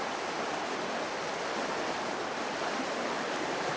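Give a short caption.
River water rushing steadily over rocks, an even, unbroken wash of noise.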